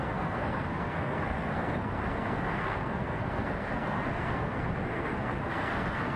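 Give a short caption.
Car running at speed, heard from an onboard camera: a loud, steady rush of engine, wind and road noise.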